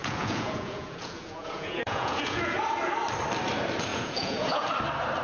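Basketball game sounds in a gym: the ball bouncing on the hardwood and short high sneaker squeaks, with players' voices echoing in the hall.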